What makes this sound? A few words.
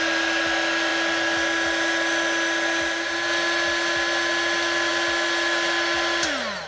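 heat gun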